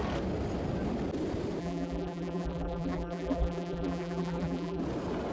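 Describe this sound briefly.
Steady running noise of a moving passenger train heard from inside a carriage at the window: wheels rumbling on the rails with air rushing past.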